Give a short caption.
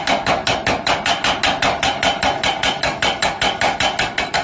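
A hammer tapping rapidly on a steel plate, knocking slag off a fresh weld bead.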